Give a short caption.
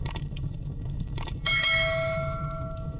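Wood fire crackling with a steady low rumble and a few sharp pops.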